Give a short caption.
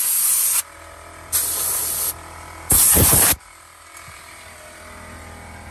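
Compressed-air blow gun on an air hose hissing: three short blasts.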